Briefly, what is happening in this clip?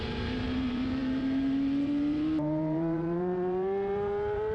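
BMW S1000RR's inline-four engine ridden hard around a race track, its revs climbing and falling several times with quick steps at gear changes. Wind rushes past throughout.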